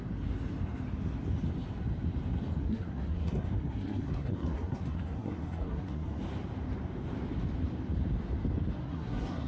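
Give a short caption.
Empty autorack cars of a slow freight train rolling past on steel rails: a steady rumble of wheels on track.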